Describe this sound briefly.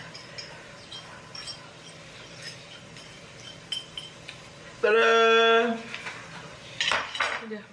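Chopsticks and utensils tapping and scraping on ceramic plates as noodles are eaten, in scattered short clicks.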